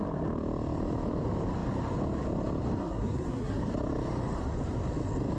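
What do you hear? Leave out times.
Yamaha dirt bike engine running hard on a trail ride, pitch rising and falling with the throttle, with the rough rumble of the bike over dirt.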